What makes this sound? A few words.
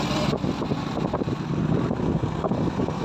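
vehicle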